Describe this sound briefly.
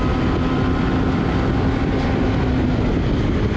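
Reliant 750cc four-cylinder race engine of a Jeffrey Mk3b sports racer, heard from onboard on a hillclimb run.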